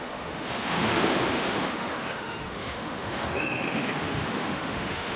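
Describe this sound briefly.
Surf washing onto the beach in a steady rush.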